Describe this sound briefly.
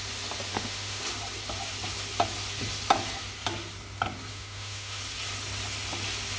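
Chicken breast sizzling in a non-stick frying pan over a gas flame, with a wooden spoon stirring it and knocking and scraping against the pan at irregular moments.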